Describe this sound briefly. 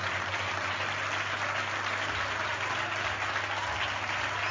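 Large theatre audience applauding steadily, a dense, unbroken clapping.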